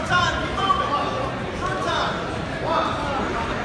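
Indistinct voices of spectators calling out in a large school gymnasium.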